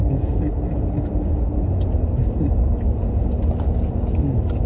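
Steady low rumble of road and engine noise inside a car's cabin while driving.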